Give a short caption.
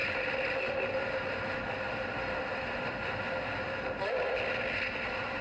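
Spirit box sweeping through radio frequencies, its small speaker playing a steady hiss and hum.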